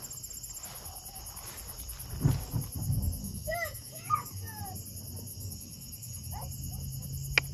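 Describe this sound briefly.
Evening insect chorus of crickets chirping steadily in a grassy field.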